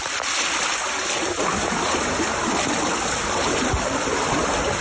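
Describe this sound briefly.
Torrential rain pouring onto a flooded street: a steady hiss of drops splashing into running water that swells and eases in surges.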